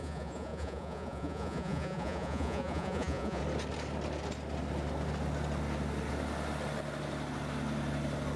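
Diesel engine of a KTM rail maintenance trolley running steadily with a low, even hum as the trolley rolls slowly past at close range, with a few sharp metallic clicks from the wheels on the track about three to four seconds in.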